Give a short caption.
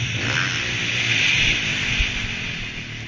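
Motocross dirt bike engine ridden hard on a dirt track, revs rising and falling through the gears. It starts abruptly.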